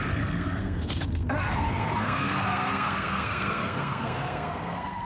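Car tyres screeching with engine noise as a car pulls away hard, spinning its wheels. A short harsh burst of noise comes about a second in.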